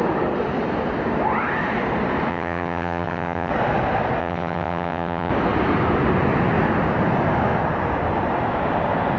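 Boeing 747-8I's four GEnx-2B jet engines running as the airliner rolls out along the runway after landing: a steady rushing jet noise, with a brief rising whine about one and a half seconds in.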